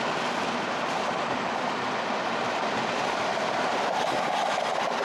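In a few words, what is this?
car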